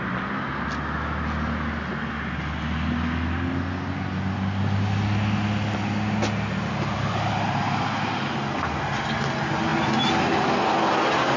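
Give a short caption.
Road traffic: vehicles passing.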